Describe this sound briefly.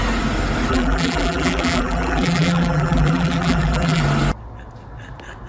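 Samsung robot vacuum running.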